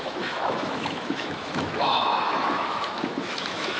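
River water moving around a drifting boat, with wind on the microphone. About two seconds in, a brief whirring lasts about a second.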